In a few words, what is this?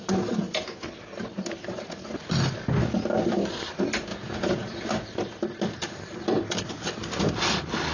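cordless drill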